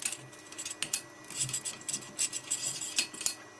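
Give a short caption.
Metal spoon stirring in a small stainless steel saucepan, clinking and scraping against the pan's sides in irregular bursts with short pauses. The pan holds olive oil with grated beeswax melting in it over low heat.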